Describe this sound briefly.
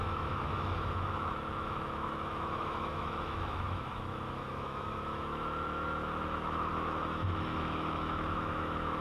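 Quad bike (ATV) engine running under way over snow.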